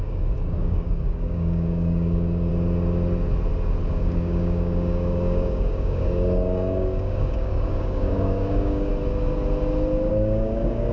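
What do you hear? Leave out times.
The 1986 Ferrari 328 GTS's 3.2-litre V8 is heard from inside the cabin while driving.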